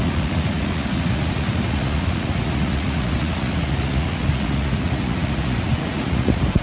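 Steady rush of fast, churning river water in a dam's tailwater, with wind buffeting the microphone. A single brief knock comes near the end.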